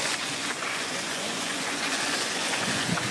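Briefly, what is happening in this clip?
Mountain bike riding fast down a dusty dirt trail.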